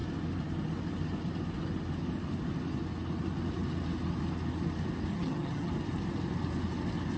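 Kubota DC-105X combine harvester's diesel engine running steadily under load while it cuts rice, a low, even drone.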